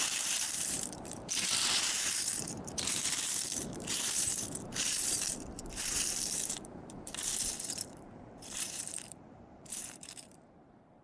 LAiguillon-sur-Mer, France - Playing with shells
On the desert beach on a stormy evening, playing with shells mounds.